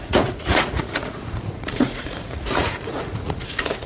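Crushed ice being scooped and packed into a tiki mug: a handful of short, separate crunching scoops.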